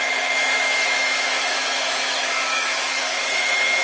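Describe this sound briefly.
Small hand-held hair dryer running on low, a steady rush of air with a thin high whine and a faint low hum, its sound shifting a little as it is moved about.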